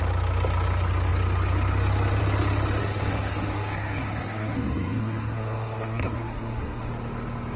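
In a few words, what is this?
backhoe loader engine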